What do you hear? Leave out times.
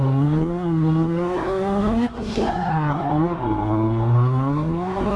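Turbocharged 13B rotary engine of a Mazda RX-7 FC3S revving through a drift run, heard from inside the cabin, with tyres squealing.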